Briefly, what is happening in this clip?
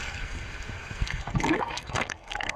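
Pool water splashing and lapping right at a camera in a waterproof housing.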